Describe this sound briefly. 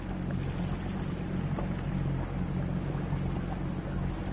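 Small boat's outboard motor running steadily at low speed, with wind on the microphone and river water around the hull.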